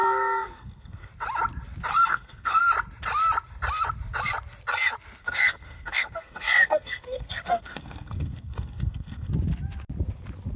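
Donkey braying: one long held note, then a run of short rasping hee-haw calls at about two a second that stops about seven and a half seconds in. After that, low scuffling noise.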